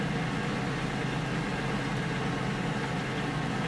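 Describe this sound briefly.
A steady mechanical hum at an unchanging pitch and level.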